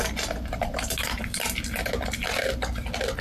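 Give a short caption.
A Jindo-mix dog chewing, with irregular crunches and bites, over a steady low hum.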